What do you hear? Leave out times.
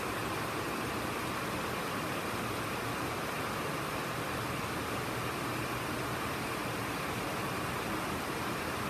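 Many water-jet looms weaving at speed together: a loud, steady mechanical din in which the beats of the individual machines blend into one continuous noise.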